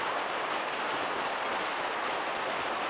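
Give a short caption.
A dense, unbroken barrage of firecrackers going off so fast that the bangs run together into one continuous crackling rattle. This is the firecracker chain set off at the base of a Fallas sculpture to start its burning.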